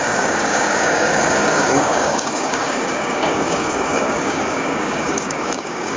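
Rustling and handling noise of gloved hands and uniform fabric rubbing close against a body-worn camera, with a few light clicks, over steady background noise.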